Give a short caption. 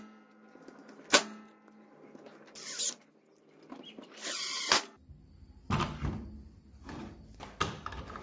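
Cordless drill driving screws through a steel plate into wood in three short bursts, with two sharp clicks between them.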